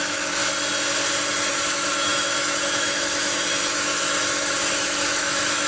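Wood lathe running at a steady speed, a pen blank spinning on its mandrel while a micromesh pad is held against it to buff the wood: an even motor hum with several constant tones over a steady hiss.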